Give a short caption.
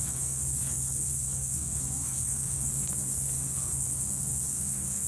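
Steady high-pitched drone of an insect chorus, with a low steady hum underneath and a few faint ticks.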